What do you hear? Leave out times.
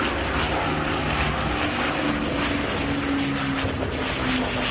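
Propeller engines of an Avro Lancaster bomber and a Spitfire flying past together, their pitch falling as they pass.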